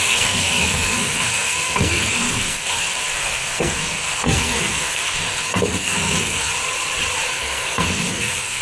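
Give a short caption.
Chopped onions, green chillies and tomatoes sizzling in hot oil in an aluminium pot while being stirred, the spoon knocking against the pot now and then. The sizzle eases off gradually.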